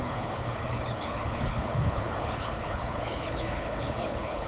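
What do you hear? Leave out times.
Distant steady rumble of NR class diesel-electric locomotives hauling a passenger train across a long rail bridge, with birds chirping now and then.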